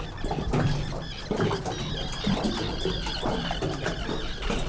Lithuania, Dusetos, on the pontoon
standing on the pontoon footbridge